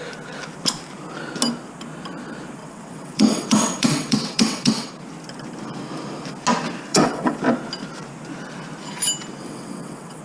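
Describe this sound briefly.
Hammer striking a steel punch to drive the copper windings out of an electric motor stator.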